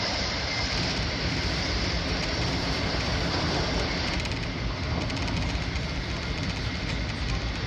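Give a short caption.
Steady running noise of a 700 series Shinkansen at high speed heard inside the passenger cabin, a deep rumble of wheels and rushing air with a faint steady high whine.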